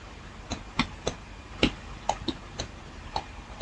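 Computer mouse button clicking, short sharp clicks at uneven intervals, about two or three a second.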